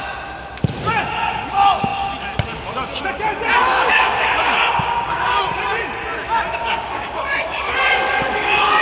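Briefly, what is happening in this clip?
Footballers shouting across an empty stadium, with the thud of a football being kicked now and then.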